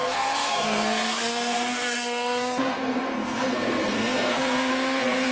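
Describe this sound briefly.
Rally car engines at high revs: first a small hatchback rally car pulling hard through a hairpin, its engine note rising and dropping with throttle and gear changes.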